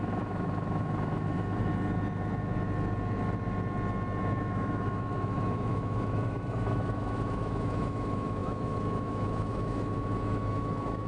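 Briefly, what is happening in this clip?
Helicopter engine and rotor noise heard inside the cabin on a descending approach to land: a steady low rotor drone under a constant high whine.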